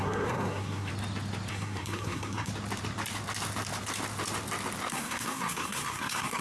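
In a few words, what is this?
horse hooves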